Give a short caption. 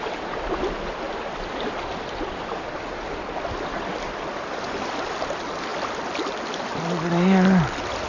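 Steady rush of shallow creek water running over a riffle.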